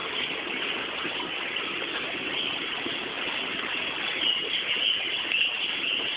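Steady background noise with no distinct events: an even hiss-like rush with no rhythm or pitch.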